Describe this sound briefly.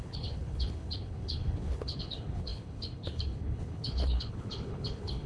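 Quick, rhythmic scratching of a pen on paper as it shades in short strokes, with birds chirping in the background.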